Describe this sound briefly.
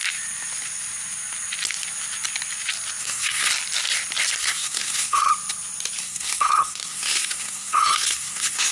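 Sharp crackles and clicks, irregular throughout, as a knife cuts and pries at the brittle charred crust of a lump roasted in campfire embers, over a steady high insect drone.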